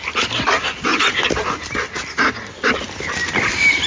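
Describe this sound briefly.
Dogs panting and scuffling at close range.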